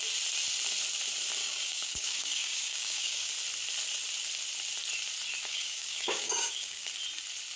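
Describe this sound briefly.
Small fish and shrimp frying in oil in a wok, stirred with a spatula.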